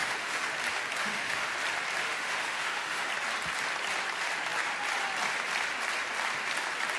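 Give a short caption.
A large audience applauding.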